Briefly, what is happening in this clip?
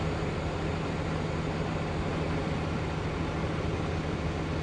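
2003 Dodge Ram 1500's high-mileage 5.7-litre Hemi V8 cold-started.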